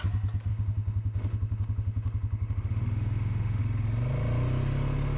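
ATV engine pulling away, a low rapid chugging at first that smooths out about two and a half seconds in as the revs climb.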